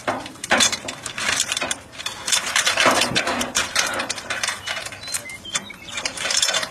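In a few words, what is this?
metal hardware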